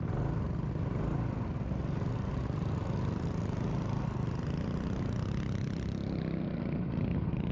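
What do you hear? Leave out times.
Coleman minibike's small single-cylinder engine running steadily at speed.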